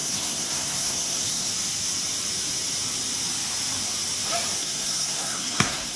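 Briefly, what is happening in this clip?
Steady hiss of background noise in a large exhibition hall.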